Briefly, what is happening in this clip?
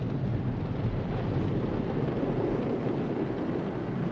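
The steady rush of a drive-thru car wash's water spray and brushes on the car, heard from inside the cabin, with an Australian cattle dog (blue heeler) barking at it now and then.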